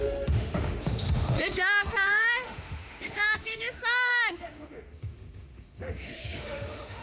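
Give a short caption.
A basketball bouncing on a hardwood gym floor, with short, high-pitched shouts ringing in the hall.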